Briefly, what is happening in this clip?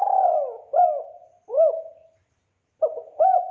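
Spotted dove cooing: four phrases of about five quick notes each, with short gaps between the phrases.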